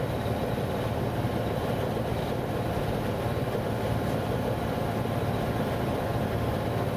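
Ultralight aircraft's propeller engine running steadily while taxiing, heard from inside the cockpit.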